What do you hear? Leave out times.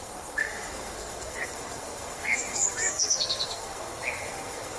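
Wild birds singing.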